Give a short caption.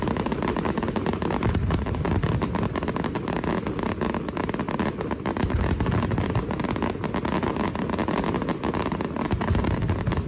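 Aerial fireworks display.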